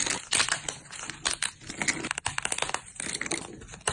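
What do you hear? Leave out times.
Dry soap plates crunching and snapping as fingers break and crumble them into small pieces.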